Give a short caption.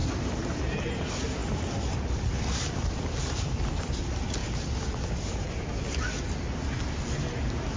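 Underground railway platform ambience: a steady low rumble with scattered footsteps and sharp clicks on the hard floor, as a train draws near in the tunnel.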